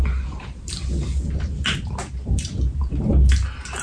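Wet mouth sounds of a person tasting a mouthful of beer: lip smacks and tongue clicks, with several sharp clicks scattered through.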